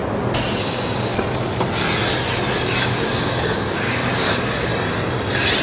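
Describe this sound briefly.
Milking machine teat cups hissing as the vacuum draws in air while the milker unit is being attached to a cow's teats.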